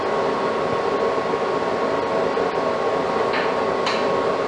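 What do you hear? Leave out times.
Steady mechanical hum of workshop equipment with faint held tones, broken by a few light metallic clicks as a steel square is set against a tack-welded steel tube corner.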